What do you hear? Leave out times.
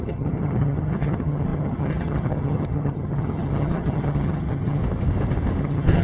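Passenger train running over a river bridge, heard from on board.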